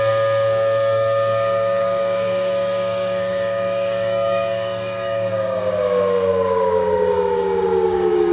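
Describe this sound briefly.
Federal Signal Thunderbolt 1000T rotating outdoor warning siren sounding a steady wail during its monthly test, rising and falling in loudness as the horn turns.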